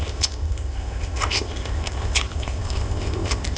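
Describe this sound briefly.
Close-miked eating of saucy chicken feet adobo by hand: wet lip smacks, sucking and biting on the feet, heard as irregular sharp clicks and smacks, over a steady low hum.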